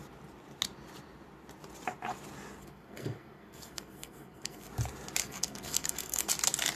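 A few light taps of cards being handled, then from about five and a half seconds in a foil trading-card pack wrapper crinkling and tearing as it is opened.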